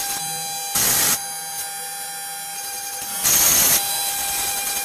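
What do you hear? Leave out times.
Electric beard trimmer buzzing steadily on a homemade CNC beard-shaping rig.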